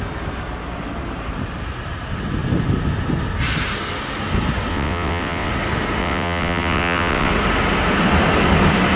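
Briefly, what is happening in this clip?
A small diesel shunting locomotive's engine running as it slowly hauls a 209 series train along the track.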